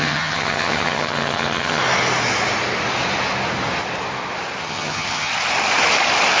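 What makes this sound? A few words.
rushing water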